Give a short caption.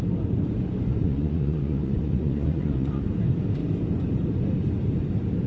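Airliner cabin noise heard at a window seat on the descent to land: a steady, dense low rumble of engines and airflow that holds even throughout.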